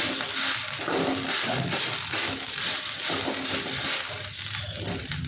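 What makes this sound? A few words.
stir-frying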